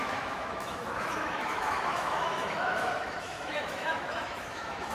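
Badminton play in a large hall: rackets hitting the shuttlecock and shoes squeaking on the court mats, with voices across the hall. Sharp squeaks come near the end.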